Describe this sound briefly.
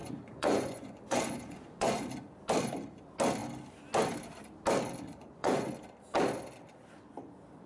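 Hammer driving nails into timber roof rafters.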